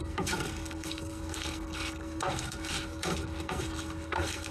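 Wooden spatula stirring shrimp in a nonstick frying pan, knocking and scraping against the pan several times, about once a second, over a faint sizzle of the butter sauce and a steady hum.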